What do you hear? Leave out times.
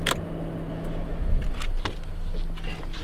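Footsteps on a concrete driveway, scattered irregular steps and scuffs, over a steady low hum.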